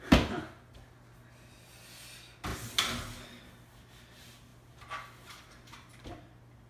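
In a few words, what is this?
knock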